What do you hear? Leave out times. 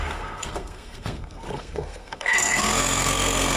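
Electric breaker chiselling out old brickwork in a chimney flue, in three long bursts with short pauses.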